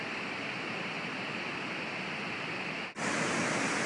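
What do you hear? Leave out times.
Steady rush of heavy water pouring over the Croton Dam spillway.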